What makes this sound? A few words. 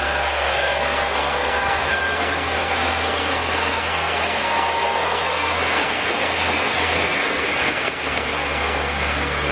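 diesel railcar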